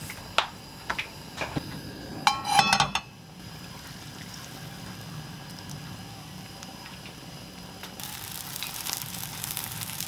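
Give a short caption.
Wooden chopsticks rapidly whisking beaten eggs in a glass measuring cup, a quick run of clicks against the glass.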